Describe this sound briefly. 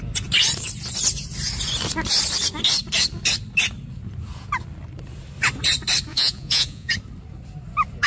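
Baby macaque screaming and whimpering.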